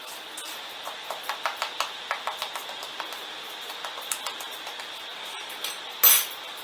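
A fork tapping lightly on the crisp, layered shell of a fried coconut karanji, about three or four light clicks a second for several seconds. Near the end comes one louder, ringing clatter, over a faint steady high whine.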